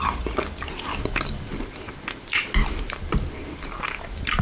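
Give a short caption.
Close-miked eating: chewing and biting ice cream with crunchy chocolate and wafer topping, full of irregular sharp wet mouth clicks and small crunches.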